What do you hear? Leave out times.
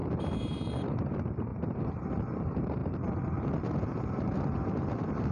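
Steady wind rush buffeting the microphone of a 155 cc Yamaha sport bike ridden at about 100 km/h, with its engine running underneath.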